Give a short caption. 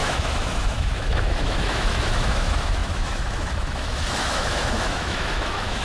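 Steady rushing background noise with a strong low rumble.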